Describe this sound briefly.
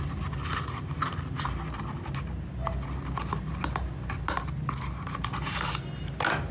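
A small cardboard box being handled and folded: papery rustling and scattered light clicks and scrapes.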